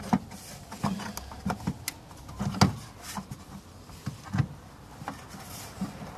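Irregular plastic clicks and knocks from the Opel Meriva B's rear tail light housing being handled and pressed into place on the car body, the loudest a little before three seconds in and just before the end.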